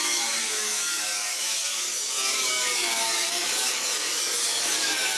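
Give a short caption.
Corded electric angle grinder with a thin cutoff disc cutting through the sheet steel of a truck's rusted cab corner.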